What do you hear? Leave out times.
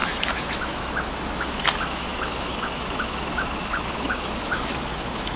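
Birds calling over a calm lake.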